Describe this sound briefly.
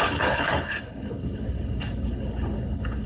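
Slotted metal fish spatula scraping across a silicone baking mat on a metal sheet pan while lifting broiled salmon collars, in a few scrapes.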